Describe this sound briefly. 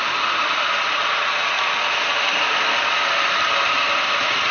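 Märklin HO scale model trains running along the layout's three-rail metal track: a steady rolling whir of wheels and motors, with a faint steady whine through it.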